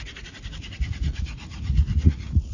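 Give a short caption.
Hand-drill friction fire: a wooden spindle spun rapidly back and forth between the palms, its tip grinding into a wooden hearth board with a steady dry rubbing hiss.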